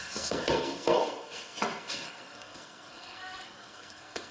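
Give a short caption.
Hands working bread dough in a stainless steel mixing bowl, knocking and clattering against the metal.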